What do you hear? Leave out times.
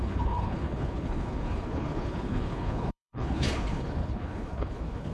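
Evening city street ambience.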